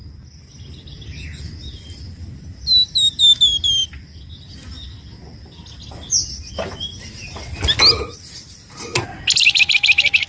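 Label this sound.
songbird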